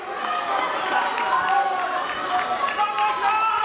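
Spectators shouting and cheering, several raised, high voices overlapping.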